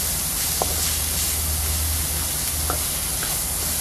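Onion, tomato and shrimp sizzling in a hot wok as they are stir-fried with a wooden spatula, with a couple of light scrapes about a second in and near three seconds. A steady low rumble runs underneath.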